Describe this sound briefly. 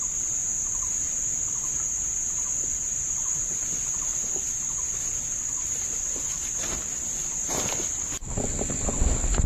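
Steady high-pitched drone of forest insects.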